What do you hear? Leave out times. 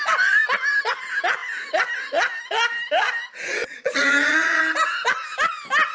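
Hearty laughter.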